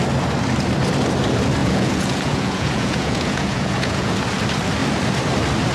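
Steady outdoor background noise: an even hiss with a low hum beneath it and a few faint scattered ticks.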